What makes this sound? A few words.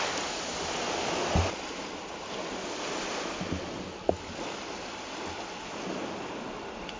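waves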